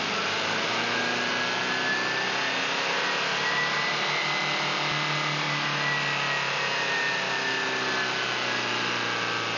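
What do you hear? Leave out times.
BMW four-cylinder turbocharged petrol engine running on a test bench.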